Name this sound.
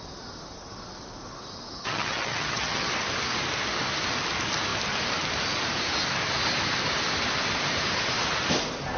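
rushing noise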